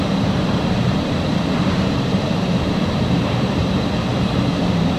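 Steady low-pitched hum of background room noise, with no speech.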